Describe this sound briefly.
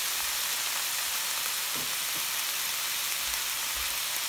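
Chicken pieces searing in hot oil in a pot to start the gravy, sizzling steadily.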